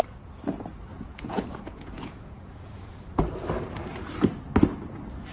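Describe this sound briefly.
Handling of a laptop and its cardboard box: scattered light knocks, taps and scrapes of plastic and cardboard.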